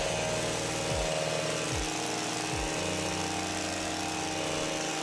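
Stihl two-stroke pole hedge trimmer running steadily at cutting speed, its reciprocating blades shearing through shrub branches.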